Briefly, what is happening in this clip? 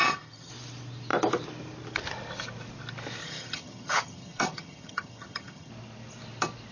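Hammer striking a rusty punch set in the slot of a seized screw on an old Evinrude 9.9 outboard's lower unit housing, to shock it loose.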